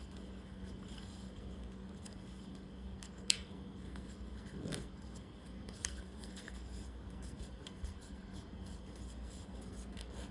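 A folded sheet of A4 paper being handled and creased by hand: faint rustling and rubbing of the thick layers, with a sharp paper tick about a third of the way in. A steady low hum runs underneath.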